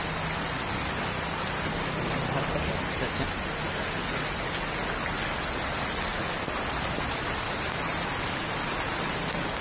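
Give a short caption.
Heavy rain pouring steadily onto a flooded street and standing water.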